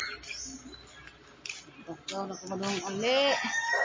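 A person's voice making short vocal sounds in the second half, after a brief knock or handling noise right at the start.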